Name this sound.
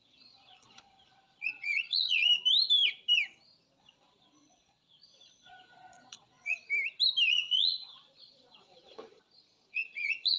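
magpie-robin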